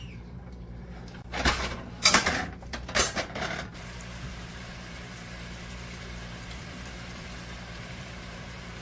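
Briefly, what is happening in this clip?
Slotted metal spatula scraping and clinking against a stainless steel pan as cabbage and mushrooms are stir-fried, in short bursts.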